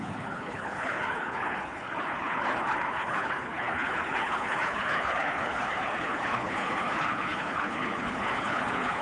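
BAE Hawk T1 jet trainers passing low: loud jet noise that swells about a second in and stays loud, its pitch dipping and then climbing again.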